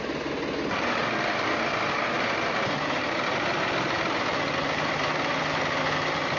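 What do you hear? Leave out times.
Solis 50 compact tractor's diesel engine running as its front loader carries a bulk bag of feed.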